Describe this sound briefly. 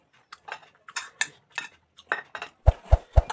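Eating sounds: a metal spoon scraping and clinking on a ceramic plate.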